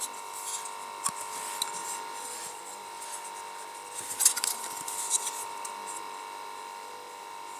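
Grey plastic chassis of a toy bulldozer kit handled and turned in the hands: light plastic clicks and rubbing, with a denser cluster of sharp clicks about halfway through, over a steady faint hum.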